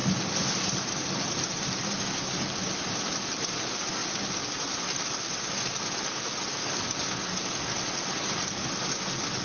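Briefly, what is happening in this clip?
Heavy thunderstorm rain pouring steadily.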